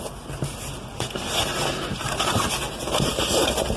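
Printed wrapping around a rolled diamond-painting canvas rustling as hands unwrap it, with a sharp click about a second in and busier rustling near the end.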